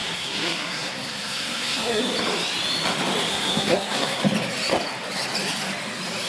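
Electric radio-controlled monster trucks driving: a high motor and gear whine that rises and falls with the throttle over the rush of tyres on concrete, with several knocks in the second half.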